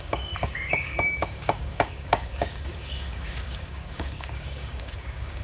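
A hand tool tapping on masonry blocks: a quick run of about a dozen sharp knocks, three or four a second, growing louder, then a couple of single taps. Birds chirp faintly.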